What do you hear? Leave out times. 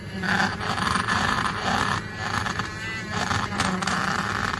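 Small battery-powered Badger Paint Mixer running with its shaft in a glass jar of paint: a buzzing motor whine whose pitch wavers.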